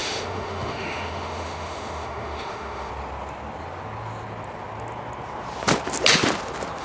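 Callaway XR Pro iron striking a golf ball off a hitting mat: one sharp crack about six seconds in, just after a softer click.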